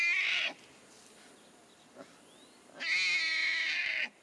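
A newborn Siberian tiger cub crying twice in high-pitched cries: a short one at the start and a longer one about three seconds in. It is one of a litter whose mother is not taking care of them.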